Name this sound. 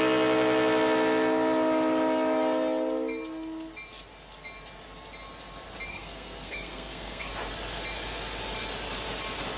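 train horn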